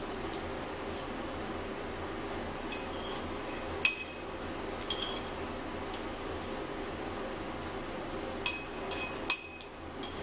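A metal spoon clinking against a bowl during a meal: about six scattered single clinks, each with a short high ring, the loudest about four seconds in, over a steady low hum.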